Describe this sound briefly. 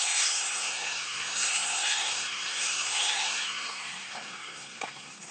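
Makita DHS900 36V brushless cordless circular saw cutting wood.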